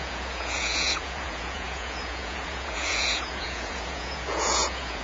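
Young barn owl giving its rasping, hissing begging call (the 'snore' of barn owl nestlings and fledglings), three harsh hisses of about half a second each, roughly two seconds apart, the third lower and fuller, over a steady low electrical hum.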